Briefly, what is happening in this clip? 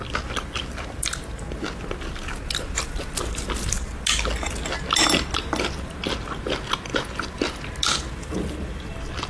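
Close-miked eating of fufu and okro soup with crab: steady chewing and biting, broken at irregular intervals by sharp cracks and crunches, a handful of them much louder than the rest.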